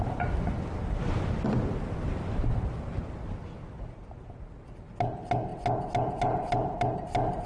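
Chinese cleaver chopping fresh ginger into shreds on a wooden cutting board: a steady run of knife strikes on the board, about three a second, starting about halfway through. Before that there are only a few faint knocks as the knife and ginger are set in place.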